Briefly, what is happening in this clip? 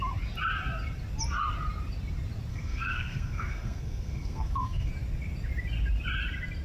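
Small birds chirping and calling in short, scattered notes over a steady low background rumble of outdoor noise.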